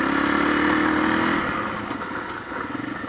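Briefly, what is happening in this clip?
Motorcycle engine running under throttle on a dirt trail.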